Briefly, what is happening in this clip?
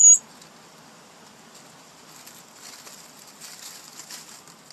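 Hedgehog hoglets lapping milk from a saucer and shuffling in dry leaves: faint soft ticking and rustling.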